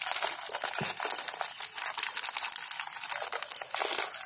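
Plastic biscuit-packet wrappers crinkling and tearing as they are pulled open by hand, a continuous run of sharp crackles.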